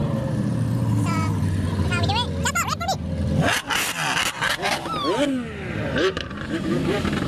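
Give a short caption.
Car engines running in a slow-moving line of sports cars.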